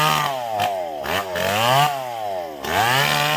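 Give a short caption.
Two-stroke chainsaw engine revved in repeated bursts.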